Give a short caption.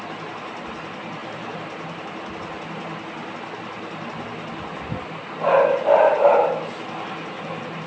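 A dog barking a few times at intervals.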